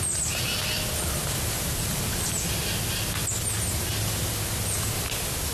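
Small birds giving short, high chirps several times over a steady low rumble, with a single sharp click shortly before the end.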